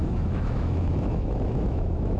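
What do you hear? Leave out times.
Rushing wind on the microphone of a Yamaha sport motorcycle at speed, over the deep, steady rumble of the engine and road, as the bike picks up speed.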